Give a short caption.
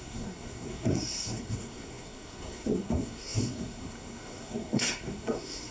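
A fork pricking pizza dough in a round metal baking pan: irregular light taps and clinks as the tines strike the pan through the dough.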